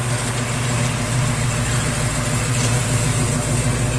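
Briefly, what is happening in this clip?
1957 Chevrolet's V8 running at low speed, a steady, deep, even engine note as the car rolls slowly and pulls into a parking space.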